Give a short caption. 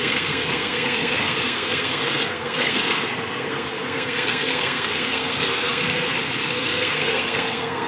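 Bathtub tap running steadily into the tub while water is poured from a plastic bowl over a small dog. The hiss of the water dulls briefly several times.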